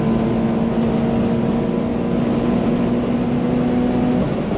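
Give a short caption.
Subaru BRZ's naturally aspirated flat-four engine, with a catless exhaust and Tomei header, run hard at high rpm and heard from inside the cabin over heavy wind and tyre noise. Its pitch climbs slowly and drops away several times.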